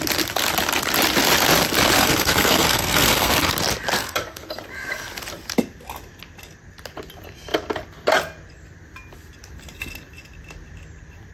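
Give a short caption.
Plastic wrapping crinkling and rustling around a mixer grinder's motor base, mixed with sharp clicks, knocks and clinks from stainless steel jars and plastic lids being handled.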